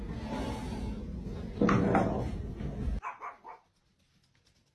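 A pet animal crying out loudly in alarm about two seconds in, as it is scared by someone in a big-cat costume. A few short fainter sounds follow an abrupt cut.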